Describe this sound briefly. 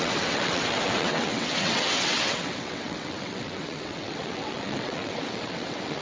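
Heavy storm surf at high tide: large waves breaking and crashing into white water, a continuous rush of water that swells with each wave.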